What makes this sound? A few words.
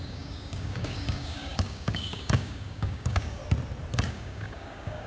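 basketball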